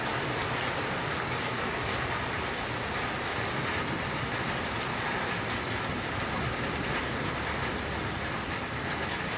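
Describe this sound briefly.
Heavy rain falling steadily onto a flooded street, an even, unbroken hiss.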